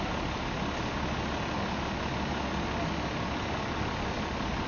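Steady din of a busy city street, dominated by the low hum of an idling engine close by.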